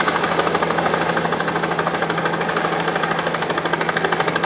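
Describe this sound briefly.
Helicopter flying low overhead, its rotor beating rapidly and steadily over the engine's running hum.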